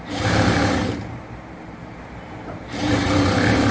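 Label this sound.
sewing machine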